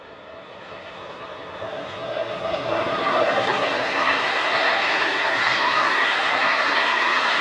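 Intercités passenger train, an electric locomotive hauling Corail coaches, passing at speed. Its wheels on the rails grow louder for about four seconds as it approaches, then hold as a steady rolling rush while the coaches go by.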